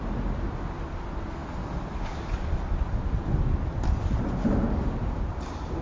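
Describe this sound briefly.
Steady low rumble of room and microphone noise in an indoor tennis hall, with a few faint ball strikes.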